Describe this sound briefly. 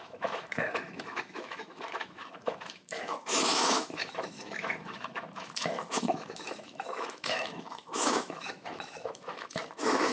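A man slurping spicy instant ramen noodles with chopsticks.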